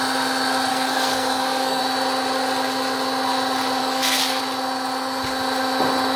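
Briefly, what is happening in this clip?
A few brief handling sounds.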